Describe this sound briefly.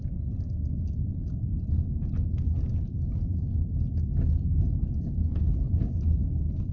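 Light rain outdoors.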